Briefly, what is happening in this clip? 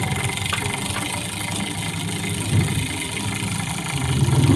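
Flexible-shaft rotary tool's motor running as its handpiece works a decorative pattern into a monel ring.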